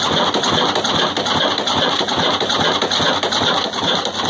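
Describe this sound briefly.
Shareef-built slow-speed 'black' diesel engine of the Ruston Hornsby type, rated 18 horsepower at 250 rpm, running steadily with an even, repeating beat and a dense mechanical clatter.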